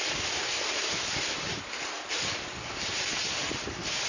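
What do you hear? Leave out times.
Plastic packaging crinkling and rustling as it is handled and pulled open.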